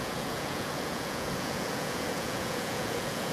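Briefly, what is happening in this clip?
Ocean surf breaking and washing up the shore, a steady rushing hiss with no distinct crashes.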